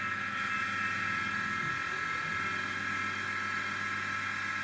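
Small benchtop CNC mill with its spindle at 2,500 rpm, a 1/4-inch two-flute carbide end mill cutting acetal plastic. It makes a steady whine with several high tones over a low hum.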